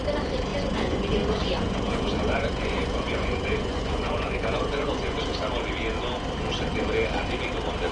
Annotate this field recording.
standing in a front of an old, cluttered convenience store with some basic goods. radio playing. Old lady coming out form the store surprised and uneasy seeing a man pointing a recorder in her direction. asking some questions. car departing. (sony d50)